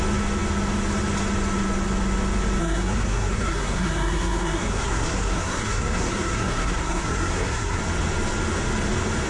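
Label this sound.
bus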